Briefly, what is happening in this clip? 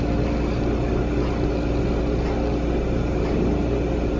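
Steady low hum of room background noise, with a few faint steady tones running through it.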